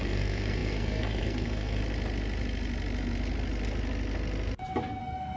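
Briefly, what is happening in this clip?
An excavator engine runs with a steady low drone.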